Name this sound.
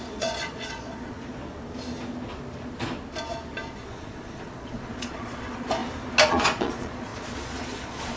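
chopsticks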